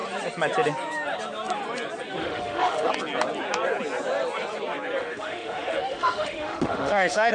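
Indistinct chatter of several people talking at once, with a single sharp knock near the end.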